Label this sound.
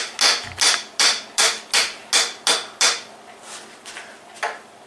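hammer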